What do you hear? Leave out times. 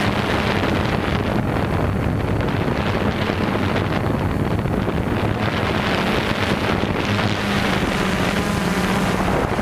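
DJI quadcopter drone's motors and propellers buzzing steadily overhead, the hum shifting slightly in pitch now and then as it manoeuvres, with wind noise on the microphone.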